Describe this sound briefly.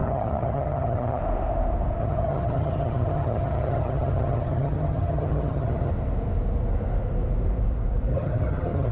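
Subway train running.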